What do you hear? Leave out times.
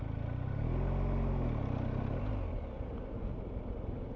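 Motorcycle engine running while riding, with rushing wind noise.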